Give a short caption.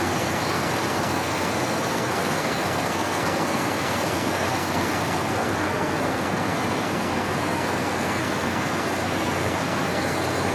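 Belt-driven cotton roller gins running, a steady dense mechanical noise from their rollers, electric motors and belts, unchanging throughout.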